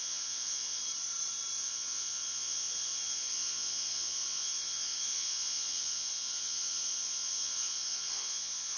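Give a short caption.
Small toy remote-control helicopter hovering, its electric motors and rotors making a steady high-pitched whine over a hiss, with the pitch wavering slightly now and then.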